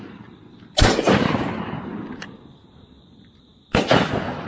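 Two shotgun shots about three seconds apart, each a sharp blast followed by a long echo that fades over a second or more.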